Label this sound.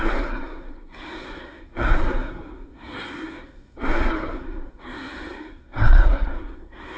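breathing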